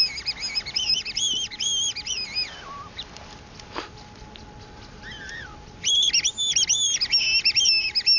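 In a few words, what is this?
predator call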